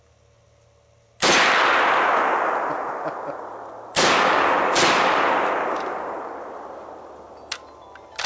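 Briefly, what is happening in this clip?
Three rifle shots from a Ruger Mini-30 in 7.62x39mm.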